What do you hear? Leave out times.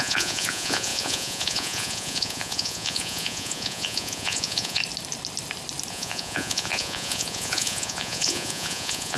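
Garlic frying in hot olive oil: a steady sizzle with irregular crackles and pops, stirred with a wooden spoon, as the garlic browns toward golden.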